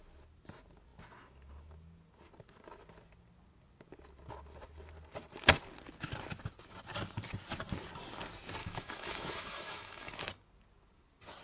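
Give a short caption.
Hands unpacking a plastic model kit.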